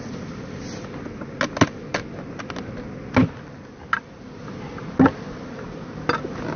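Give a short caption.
Honeybees buzzing from an opened wooden hive, broken by about half a dozen sharp wooden knocks as hive boxes and parts are lifted and set down, four of them loud.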